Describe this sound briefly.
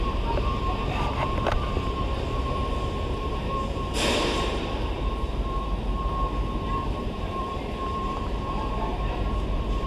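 Steady low mechanical rumble and hum with a thin steady high-pitched whine.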